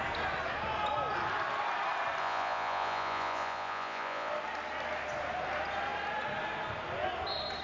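A basketball bouncing on a hardwood gym floor under a constant din of crowd voices and shouting. There is a brief steady high tone shortly before the end.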